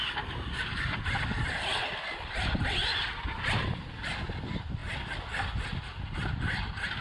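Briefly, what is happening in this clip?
Losi Super Baja Rey 2.0 electric RC desert truck being driven on a dirt track: its brushless motor and drivetrain running with tyre and dirt noise, rising and falling as it speeds up and slows down.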